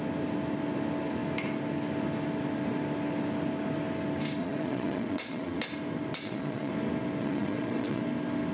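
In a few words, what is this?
hammer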